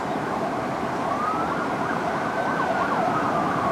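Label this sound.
siren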